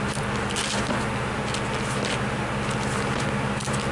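Bible pages being leafed through: several brief, soft rustles spread across a few seconds, over a low steady hum.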